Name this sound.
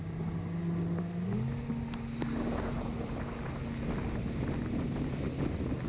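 outboard motor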